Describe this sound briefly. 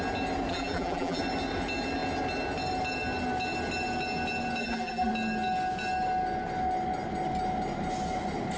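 EMD GP7 diesel-electric locomotive running as it rolls slowly past through a grade crossing, a steady heavy engine drone with wheel and rail noise.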